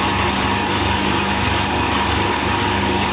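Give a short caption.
Electric motor running steadily at about 1460 rpm, driving a large flywheel through a belt: an even mechanical whir with a constant hum.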